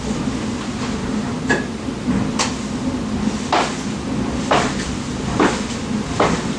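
Slow footsteps descending a flight of stairs, a sharp knock about once a second as each foot lands on a step, over a steady low hum.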